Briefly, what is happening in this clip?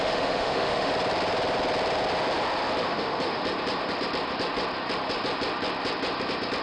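Small two-stroke engine of a gas ice auger running with an uneven, pulsing idle.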